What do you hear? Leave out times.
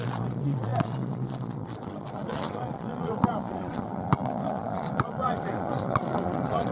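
Many overlapping voices of players and onlookers talking and calling out during a basketball game, with scattered short knocks from a basketball bouncing on the asphalt.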